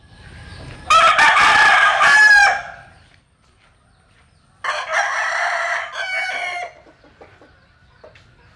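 American Asil gamecock rooster crowing: a loud crow about half a second in, lasting about two seconds, then a second, quieter crow about four and a half seconds in.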